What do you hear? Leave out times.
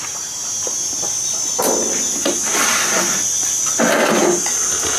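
A steady, high-pitched trill of insects runs throughout. Over it come scattered short clinks and scrapes of a spoon and fingers against ceramic bowls and a metal tray as food is eaten.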